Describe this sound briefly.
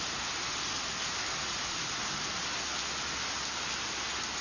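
Heavy tropical rain pouring steadily on the jungle, a dense even hiss.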